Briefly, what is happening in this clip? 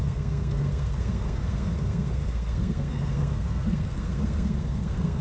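Light aircraft's piston engine and propeller running unevenly at low taxi power.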